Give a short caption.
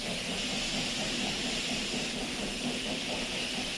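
Steam locomotive letting off steam.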